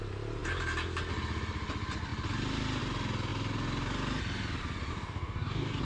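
Motorcycle engine running steadily while under way, with a brief rattle of small clicks about a second or two in.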